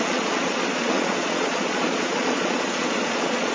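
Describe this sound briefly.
Heavy rain falling steadily, a dense even hiss of a downpour.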